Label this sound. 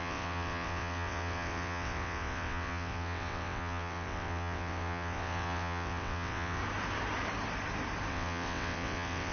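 road traffic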